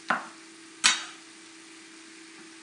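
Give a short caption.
A knife clacking and scraping on a wooden cutting board as sliced mushrooms are pushed off into an enameled cast iron skillet.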